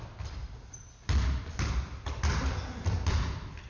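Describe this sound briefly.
Basketball dribbled on a gym floor.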